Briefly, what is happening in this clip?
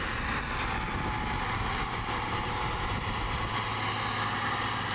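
Caterpillar 140G motor grader's diesel engine running steadily as the grader works crushed rock along the road shoulder.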